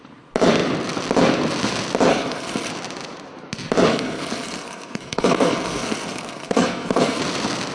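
SkyLine Street Collection consumer fireworks battery firing a series of shots: about eight sharp bangs, irregularly spaced and two of them in quick pairs, each trailing off in a fading hiss.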